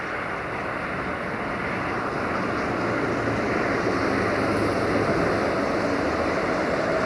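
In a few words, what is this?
train horn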